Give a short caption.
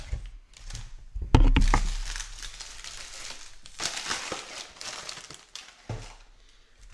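Trading card pack wrapper crinkling and tearing as a pack is opened by hand.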